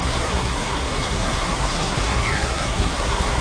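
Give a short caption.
Steady low rumble of wind buffeting the microphone.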